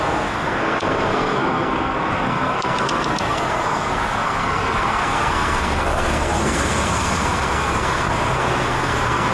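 Steady road traffic below a footbridge, swelling for a couple of seconds around the middle as a vehicle passes. Over it, a handheld tally counter clicks sharply: once a little over half a second in, a quick handful of times around three to four seconds, and in a rapid run near the end.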